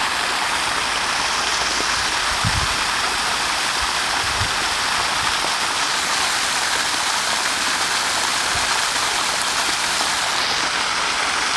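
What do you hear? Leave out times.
Steady rushing hiss like running water, unchanging throughout, with a few faint low knocks.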